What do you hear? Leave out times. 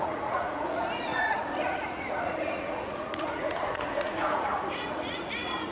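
Dog barking several times in short calls over the chatter of people, with a steady hum.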